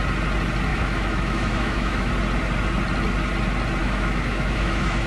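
A steady low hum with a hiss over it, unchanging, like a motor or appliance running in the background.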